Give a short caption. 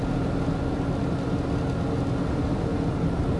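Volvo B7TL double-decker bus's diesel engine running at a steady pitch under road noise, heard from inside the lower saloon.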